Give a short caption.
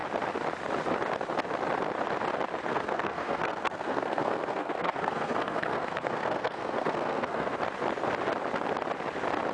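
Motorcycle riding at a steady road speed: constant wind rush over the microphone mixed with engine and road noise.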